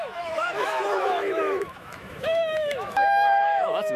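Sideline players shouting and cheering, several voices overlapping, with a brief lull halfway through and one long held yell near the end.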